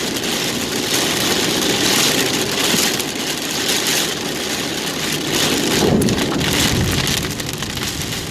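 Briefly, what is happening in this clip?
Rain hitting the windshield and roof, heard from inside a car driving on wet road, with the windshield wipers sweeping and a steady rush of tyre and engine noise.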